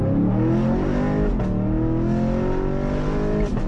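Chevrolet Camaro SS 6.2-liter V8 through a Corsa Extreme cat-back exhaust, accelerating hard through the gears. The engine climbs in pitch, drops at an upshift about one and a half seconds in with a short pop, climbs again and shifts again with another pop near the end.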